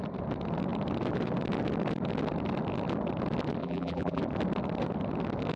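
Wind buffeting the microphone of a bike-mounted action camera descending at about 30 mph: a steady rush of noise with constant rapid crackling.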